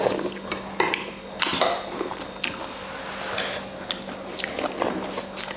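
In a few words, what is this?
cutlery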